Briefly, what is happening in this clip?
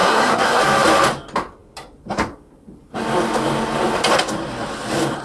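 Epson EcoTank ET-4760 inkjet printer printing a nozzle check pattern.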